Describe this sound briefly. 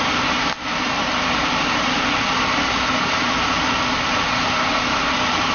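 MAPP gas brazing torch burning with a steady hissing flame played against a coated cement block.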